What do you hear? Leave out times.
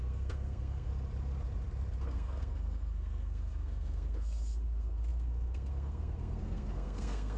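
Steyr-Puch Pinzgauer engine and drivetrain heard from inside the cab while driving off-road.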